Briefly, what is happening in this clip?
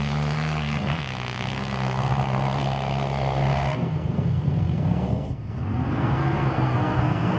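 Sport quad engine through an Empire aftermarket exhaust at full throttle, launching up a sand drag hill and shifting up through the gears, with the pitch stepping down at each shift.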